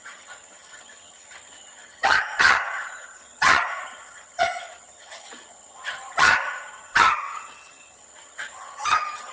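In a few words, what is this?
dog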